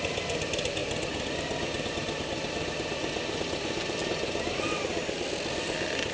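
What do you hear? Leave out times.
Motorcycle engine running at low speed, with steady road and wind noise.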